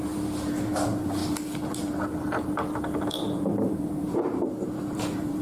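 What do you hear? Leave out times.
Bottles, a cinnamon stick and a tea sachet being handled and set down on a wooden tabletop.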